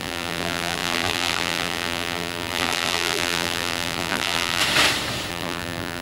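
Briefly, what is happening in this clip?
Wind gusting on an outdoor camcorder microphone.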